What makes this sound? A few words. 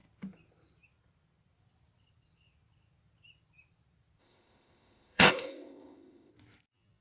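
air rifle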